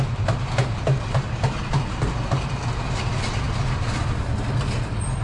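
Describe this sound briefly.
Street ambience: a steady low rumble of traffic.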